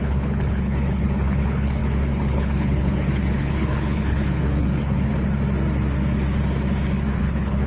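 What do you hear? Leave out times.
Truck's diesel engine running steadily at cruising speed, heard from inside the cab as a constant low drone with road noise, with scattered faint clicks and rattles.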